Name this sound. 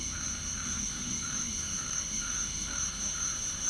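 frog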